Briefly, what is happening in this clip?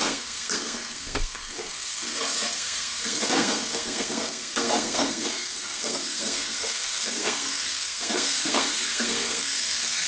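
Vegetables sizzling steadily as they fry in an aluminium kadai, with a metal spatula scraping and knocking against the pan at irregular intervals as they are stirred.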